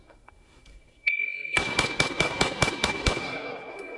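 Shot-timer start beep, then an M1 Garand semi-automatic rifle firing eight rounds in quick succession, about five shots a second, emptying its clip.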